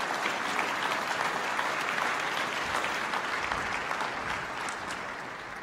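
A large audience applauding, the clapping dense at first and dying away near the end.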